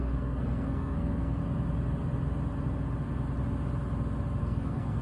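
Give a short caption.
Tour boat's engine running steadily: a low, even drone with a rushing noise over it.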